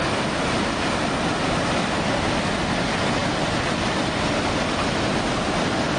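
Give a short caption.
Steady noise of ocean surf, with wind rushing over the microphone.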